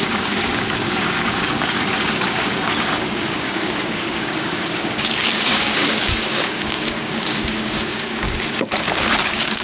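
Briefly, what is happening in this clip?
Chicken deep-frying in oil in a large cauldron: a steady sizzle full of fine crackles.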